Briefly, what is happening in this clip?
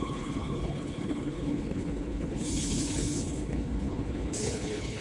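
Bombardier Talent 2 electric multiple unit pulling out of the station, its wheels and running gear rumbling on the rails.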